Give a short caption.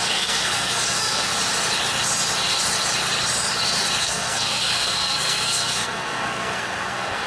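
A 6-inch belt and 9-inch disc sander is switched on and runs with a steady motor hum.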